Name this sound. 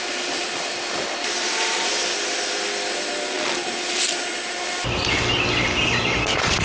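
outdoor ambience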